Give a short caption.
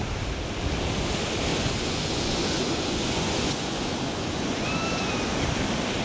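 Ocean surf breaking on a sandy beach, a steady wash of noise, mixed with wind buffeting the microphone.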